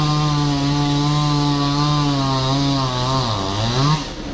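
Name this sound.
chainsaw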